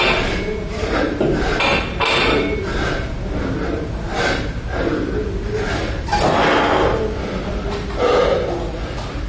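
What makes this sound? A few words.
breathing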